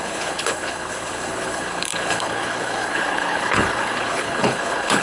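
A few sharp clicks and knocks from handling a car's doors and interior fittings, with one heavier thump a little past halfway, over a steady low hum.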